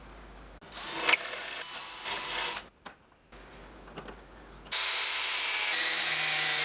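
Workshop tool noise at a metal bench vise: a scraping rattle with a sharp clack, then a steady whirring noise with a faint low hum, about two and a half seconds long, that starts and stops abruptly.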